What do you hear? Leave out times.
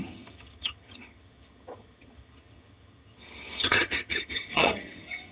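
A man drinking from an aluminium can.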